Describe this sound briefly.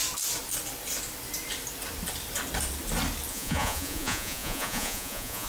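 Close-up eating sounds as fried chicken is bitten and chewed by hand: a run of short wet mouth clicks and smacks, with a few louder knocks.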